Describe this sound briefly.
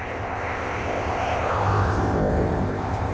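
A car passing on the street.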